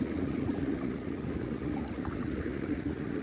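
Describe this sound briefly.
Wind rumbling on the microphone over small waves lapping, a steady rushing noise with no distinct events.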